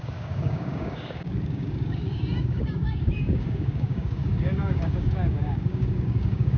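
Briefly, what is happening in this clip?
Motorcycle engine running steadily while riding along a street.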